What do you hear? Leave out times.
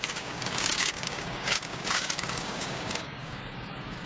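Crinkling and rustling of a plastic instant-rice pouch being handled.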